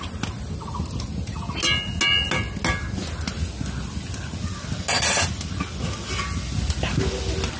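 Metal spatula clinking and scraping against a metal kadai while a vegetable curry simmers, with a few sharp strikes that ring briefly about one and a half to two and a half seconds in and a louder scrape about five seconds in.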